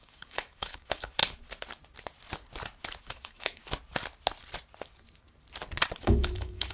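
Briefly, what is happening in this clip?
A deck of tarot cards being shuffled by hand: a rapid run of soft flicks and slaps of card on card.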